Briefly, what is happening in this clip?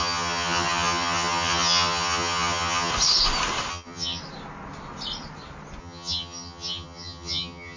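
Birds chirping in the background.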